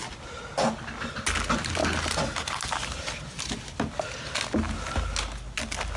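Paper and plastic sleeves rustling, with scattered light taps and clicks, as a ring-bound planner is slid across the desk and opened.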